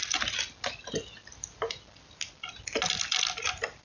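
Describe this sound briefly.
Small wild birds pecking and cracking seed at a feeder close to the microphone: irregular quick clicks and taps.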